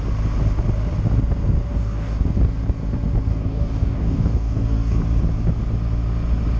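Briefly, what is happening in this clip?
BMW R 1200 GS boxer-twin engine running under way on the road.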